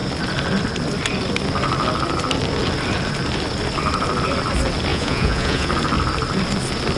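Night-time animal chorus: short trilled calls repeating every second or two over a steady high drone, with a few faint crackles from a campfire.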